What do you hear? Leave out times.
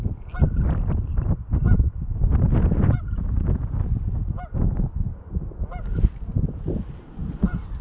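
Geese honking repeatedly in short calls, over low wind rumble on the microphone.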